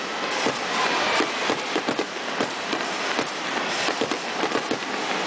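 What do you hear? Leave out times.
Aerial fireworks display: shells bursting in quick succession, a dense, continuous run of sharp bangs and crackling, heard thin with little deep boom.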